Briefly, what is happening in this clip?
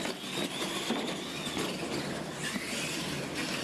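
Two R/C monster trucks racing: their electric motors and gears whine high, rising and falling with the throttle, over the rush of tires on concrete, with scattered knocks as the trucks land off jumps.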